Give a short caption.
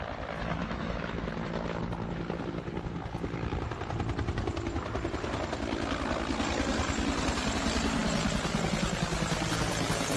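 Firefighting helicopter with a two-bladed main rotor flying in, the rotor beating rapidly and steadily over the engine's drone.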